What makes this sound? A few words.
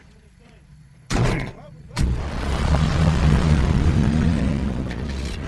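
vehicle engine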